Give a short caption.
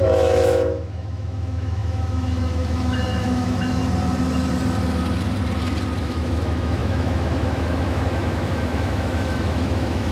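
Union Pacific freight train passing close.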